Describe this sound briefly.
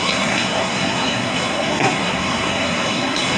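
Steady low hiss of kitchen room noise, broken by a few short clicks and knocks as a plastic spice jar and its screw lid are handled.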